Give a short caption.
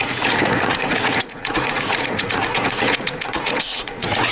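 5 HP Springfield hit-and-miss gas engine running with a steady, rapid metallic clatter from its valve gear, igniter trip and fuel injector.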